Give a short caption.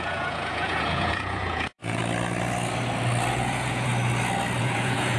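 Diesel tractor engines working under load while pulling fully loaded soil trolleys.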